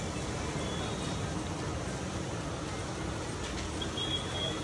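Samosas deep-frying in a large kadai of bubbling oil: a steady sizzle over a continuous low rumble.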